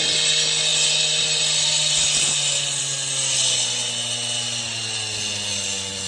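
Chainsaw running as it cuts through a fallen tree trunk, its engine note slowly dropping in pitch.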